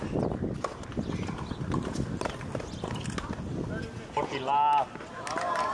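Tennis ball struck by rackets and bouncing on a hard court: a string of sharp, irregular knocks. About four seconds in, a loud shout lasting about a second, the loudest sound.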